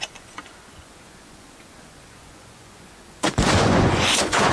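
A muzzle-loading field cannon fires about three and a half seconds in: a sudden loud blast, followed by a dense run of further sharp cracks and bangs. Before it, only a few faint clicks.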